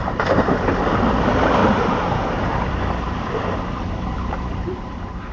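Harbor water splashing and sloshing as a sea lion slides off the dock into the water and swims off, with wind on the microphone. There is one sharp knock about half a second in, and the sound fades out at the end.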